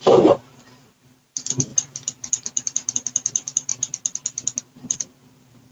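Computer mouse scroll wheel clicking in a rapid, even run, about nine light clicks a second for some three seconds, as a document is scrolled down, with a couple more clicks after a pause. A short, louder noise comes just before, about a third of a second in.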